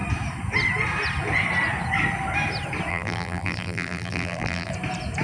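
Pack of hunting dogs yelping and baying in full chase: a rapid run of high, overlapping yelps, several a second, some falling off sharply in pitch.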